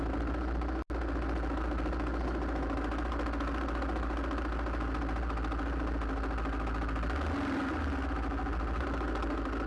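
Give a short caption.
A vehicle engine idling steadily close by, a constant hum over a deep rumble.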